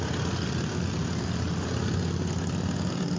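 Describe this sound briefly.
A group of cruiser and touring motorcycles riding past one after another. Their engines run continuously, overlapping and shifting in pitch as each bike passes.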